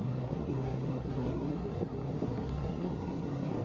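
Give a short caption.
GPX motorcycle engine running steadily under way at an even throttle, its low engine note holding through the ride.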